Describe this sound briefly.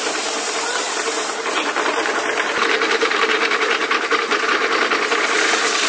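Paddy thresher drum spinning while bundles of rice stalks are pressed against its wire teeth: a loud, steady rattling rush of straw and grain being beaten off, over a steady low hum.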